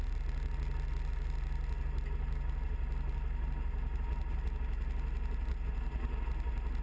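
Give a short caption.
Off-road kart engine running steadily while driving, its note swelling and easing a little several times over a heavy, constant low rumble.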